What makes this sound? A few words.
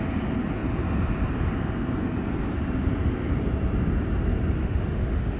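jet airliner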